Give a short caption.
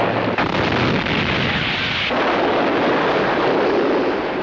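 A long run of explosions: repeated blasts over continuous rumbling.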